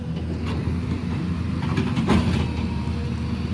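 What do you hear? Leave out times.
A motor vehicle's engine running steadily, with scattered knocks and rattles.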